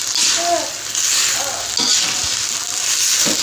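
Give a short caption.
Pak choy and enoki mushrooms sizzling in a hot metal pan while a metal spatula stirs them, scraping and clinking against the pan at irregular moments.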